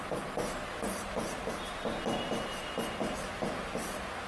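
Handwriting on a board: a run of short scratching strokes, about three a second.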